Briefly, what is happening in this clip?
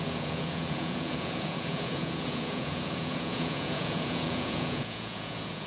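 Piper PA-28's single piston engine and propeller droning steadily in the cabin.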